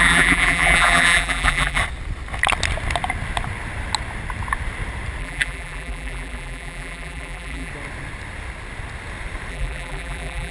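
River water splashing around an action camera for about two seconds, then a sudden drop to the muffled underwater sound of the current once the camera is submerged, with scattered faint clicks.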